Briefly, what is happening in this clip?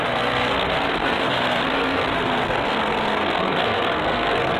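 Car engine and road noise heard from inside a moving car: a loud, steady rush, with the engine's pitch rising and falling a little as the car speeds up and slows in traffic.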